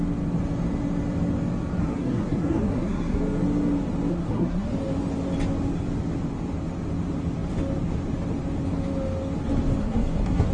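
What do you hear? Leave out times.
Sumitomo 490 excavator's diesel engine running steadily, heard from inside the cab, with short rising and falling tones from the hydraulics as the machine works between the dig face and the truck.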